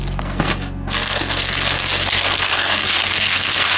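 Tissue paper crinkling and rustling as it is unfolded and handled by hand, starting about a second in and getting louder.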